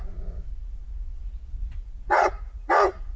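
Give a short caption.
Dogs barking repeatedly.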